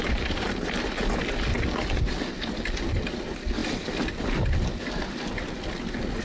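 Mountain bike riding along a dirt singletrack: a steady rush of tyre noise, with frequent small knocks and rattles and a few low thumps as the bike goes over bumps.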